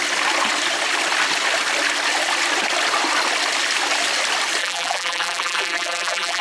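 Water from a garden hose steadily splashing and trickling into a stone fountain basin as it is refilled.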